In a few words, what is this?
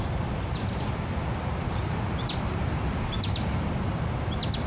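train horn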